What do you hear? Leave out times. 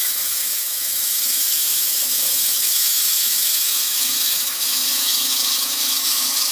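A PPHD123 CNC plate drilling, punching and marking machine running, its spindle drilling a steel plate: a loud, steady, hissy machine noise.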